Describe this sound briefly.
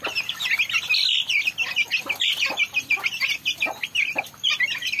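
Chickens clucking while pecking at feed, with scattered clicks.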